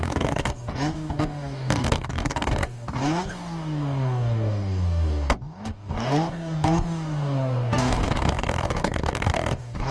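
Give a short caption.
R33 Nissan Skyline's engine revved hard in place, over and over, each rev climbing and falling back.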